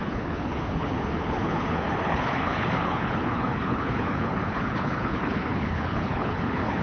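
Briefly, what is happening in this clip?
Steady noise of an Airbus A319 jet airliner's engines on final approach, heard from a distance, swelling and easing gently a few times.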